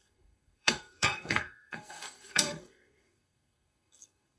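Gotham Steel nonstick frying pans knocking together as they are handled: a few sharp metallic clinks between about one and three seconds in, one leaving a brief ring.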